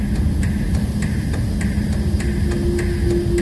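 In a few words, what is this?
ticking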